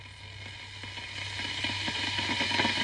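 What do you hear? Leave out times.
Electric kettle heating water.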